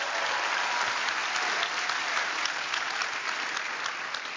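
Large audience applauding, many hands clapping together, slowly dying down toward the end.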